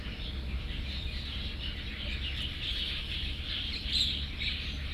Birdsong, Traffic Sound, In the bridge below